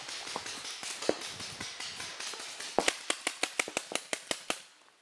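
Paintball marker fire. About three seconds in comes a fast string of a dozen or so sharp shots, around eight a second, which stops abruptly. Before it there is fainter, denser crackling.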